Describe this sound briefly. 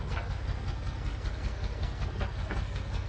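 Old Massey Ferguson backhoe's engine running steadily with a rapid, even beat.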